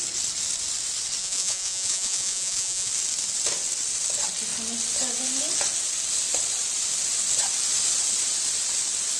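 Onion-tomato masala frying in hot oil in a kadai, a steady sizzle, at the stage where the oil has begun to separate from the masala. From about three and a half seconds in, a few light clicks of the spatula against the pan as it is stirred.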